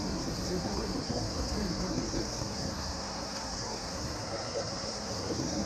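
Waterfall and rushing water: a steady, unbroken noise, with some wind on the microphone.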